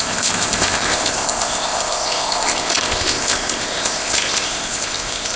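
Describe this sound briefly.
Bowande Gauge 1 live steam GWR 14xx tank locomotive hissing steam.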